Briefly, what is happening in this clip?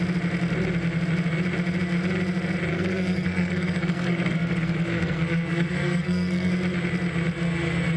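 DJI Phantom quadcopter's four electric motors and propellers running in flight, heard from the drone itself: a loud, even buzz with several held tones.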